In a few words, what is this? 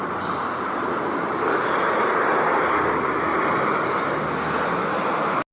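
aircraft engine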